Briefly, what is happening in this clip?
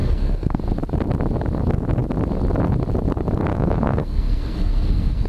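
Wind buffeting the microphone on a moving ferry, over the steady low rumble of the ferry's engine.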